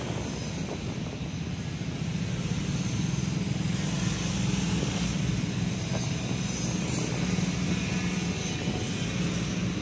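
Motorcycle engine running steadily at low speed in slow, congested traffic: a constant low hum with the noise of surrounding cars, a little louder from about two and a half seconds in.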